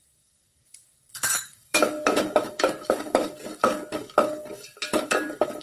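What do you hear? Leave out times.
Wooden spatula stirring coconut pieces and cashews frying in ghee in an aluminium pan: quick scraping and clinking against the metal, which rings.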